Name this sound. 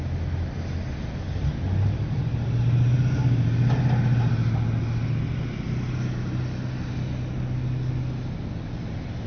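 car engine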